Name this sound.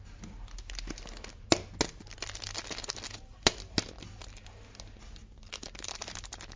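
candy wrapper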